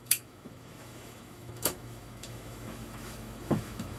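Sharp clicks as an opened Agilent E3633A linear bench power supply is switched on: two close together at the start, then single clicks about two seconds in and near the end. A steady low hum runs underneath.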